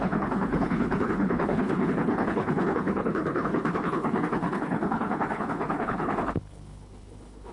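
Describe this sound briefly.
South African Railways Class 15F steam locomotive working a passenger train: a steady rush of exhaust and running noise.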